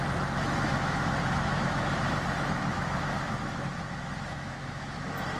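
Military 6x6 cargo truck's engine running at low speed as the truck rolls slowly past, a steady low rumble that eases slightly for a moment just before the end and then picks up again.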